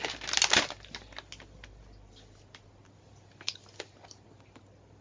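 A person biting and chewing a crunchy Reese's Rounds biscuit close to the microphone. The crunching is loudest in the first second, then goes on as a few softer, scattered crunches.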